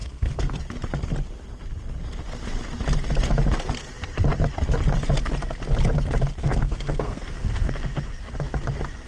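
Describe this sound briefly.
Devinci Spartan carbon enduro mountain bike descending a rocky dirt trail: tyres crunching and skittering over loose stones and roots, with a constant clatter of clicks and knocks from the bike over a low rumble.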